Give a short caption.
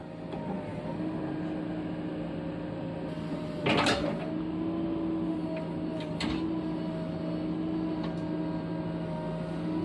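JCB 3DX backhoe loader's diesel engine running steadily with a hydraulic hum that rises and falls under load as the backhoe digs. Four sharp clanks of the bucket striking rock.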